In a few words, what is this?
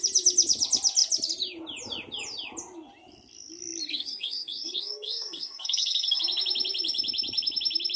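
canary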